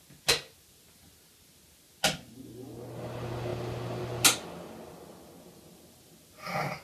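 Broan ceiling exhaust fan switched on with a click. Its motor hums and the blower whirs up for about two seconds, then it is switched off with another click and winds down. There is a single click about half a second in.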